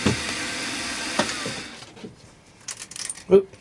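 Bench milling machine spindle running steadily with a centre drill, then winding down and stopping about two seconds in. A few light metallic clicks follow as a drill bit drops into the table's T-slot.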